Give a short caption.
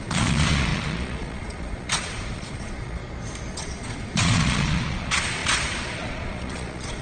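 Drill platoon striking rifle butts on the floor in unison.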